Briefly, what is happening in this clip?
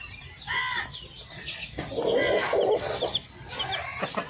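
Sussex hen clucking low over her newly hatched chicks, which peep in short high calls.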